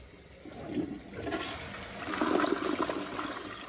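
Toilet flushing: water rushes into the bowl about half a second in and swirls a handful of ping pong balls down the drain, then tapers off near the end.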